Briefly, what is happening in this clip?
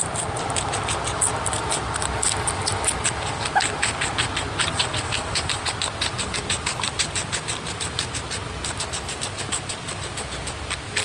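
Baby rex guinea pig chewing celery.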